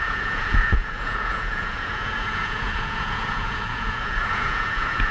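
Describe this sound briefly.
Steady rushing wind noise with a high whistling hiss on a camera worn by a skydiver under an open parachute canopy in descent.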